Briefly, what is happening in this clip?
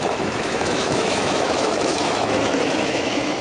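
Ambulance horn sounding three blasts.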